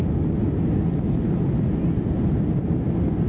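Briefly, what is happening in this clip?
Steady cabin noise inside an Airbus A321 airliner on descent: a loud, even rumble of engines and airflow, heaviest in the low end.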